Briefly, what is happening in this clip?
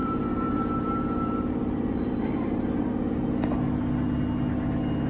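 Steady hum of an Osaka Metro 22 series subway car's onboard equipment heard inside the cabin while the train stands at the platform.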